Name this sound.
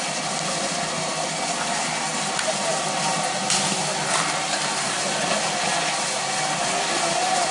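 jeep engine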